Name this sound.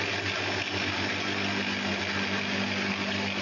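electric drill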